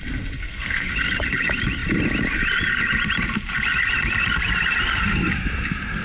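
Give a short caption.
Underwater sound through a diving camera: muffled water rumble and handling knocks.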